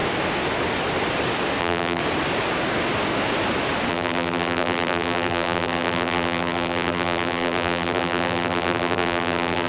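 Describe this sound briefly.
Great Falls on the Androscoggin River running high.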